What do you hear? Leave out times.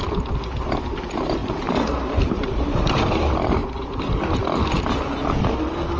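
Electric front power attachment on an off-road wheelchair driving over rough forest trail: a motor whine whose pitch rises and falls with speed, under a rumble of fat tyres and frequent knocks and rattles as the chair jolts over roots and bumps.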